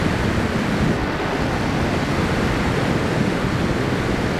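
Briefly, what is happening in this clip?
Loud steady rush of airflow over the FPV Raptor plane's onboard camera microphone, with the faint steady whine of the plane's electric motor and propeller running under it.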